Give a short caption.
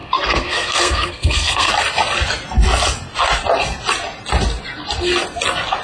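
Cardboard trading-card box being opened and its foil-wrapped card packs handled: irregular rustling and scraping with a few sharp knocks.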